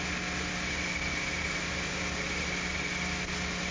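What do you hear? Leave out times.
Steady hum and hiss with a fast, even low pulsing underneath and no separate sound events: the background noise of an old camcorder recording.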